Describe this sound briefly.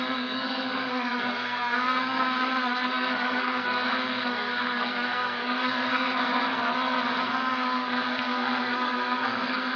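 MJX Bugs 2W quadcopter's brushless motors and propellers whining steadily, heard close up from a camera mounted beneath the drone in flight. Their pitch and level swell slightly now and then.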